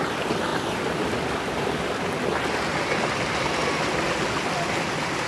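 Steady rush of flowing water from a muddy drainage channel.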